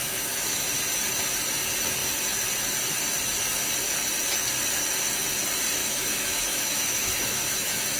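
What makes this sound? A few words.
water tap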